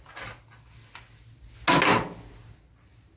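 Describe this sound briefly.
Handling sounds of a power-supply cable being unplugged from a power strip: a few light clicks and rustles.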